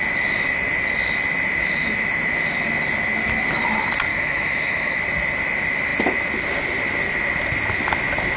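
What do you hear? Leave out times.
Night chorus of crickets and other insects: two steady trills at different pitches, the higher one pulsing rapidly.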